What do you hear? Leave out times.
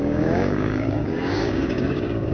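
Kawasaki KDX two-stroke dirt bike engine revving up and down again and again, its pitch rising and falling as the throttle is worked on a slick, muddy trail.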